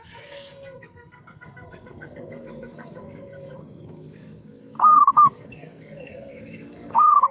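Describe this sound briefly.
Zebra dove (perkutut) cooing in repeated phrases.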